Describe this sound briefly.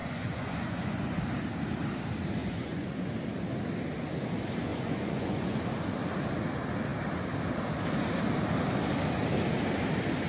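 Sea surf breaking on a sandy beach.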